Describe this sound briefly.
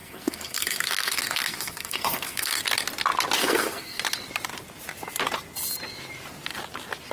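Paper pages of a paperback manga crinkling and rustling in the hands as they are pulled loose and crumpled.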